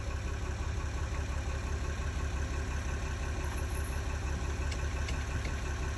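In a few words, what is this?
diesel locomotive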